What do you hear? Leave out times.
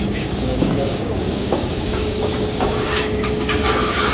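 Indoor room tone.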